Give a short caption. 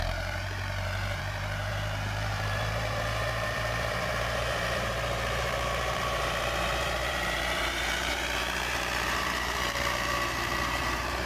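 Tractor engine running steadily as it pulls rotary weeders through potato rows.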